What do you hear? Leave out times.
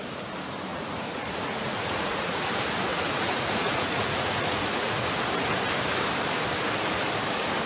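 Mountain creek rushing over rocks and small cascades.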